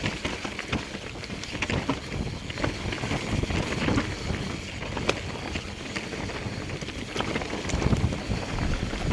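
Mountain bike descending a rough forest singletrack: wind rushing over the microphone and tyres rumbling over dirt and roots, with many sharp clicks and rattles from the bike as it hits bumps. It gets louder near the end as the pace picks up.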